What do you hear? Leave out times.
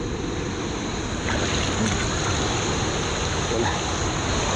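Rushing, splashing water at a river weir.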